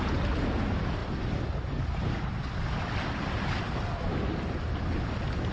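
Heavy wind buffeting on the microphone over water rushing and splashing along a board moving across the sea.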